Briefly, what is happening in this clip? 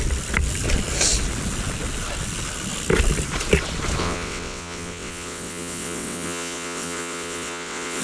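Mountain bike descending through fresh snow: tyres hissing and crunching in the snow with scattered knocks and rattles from the bike.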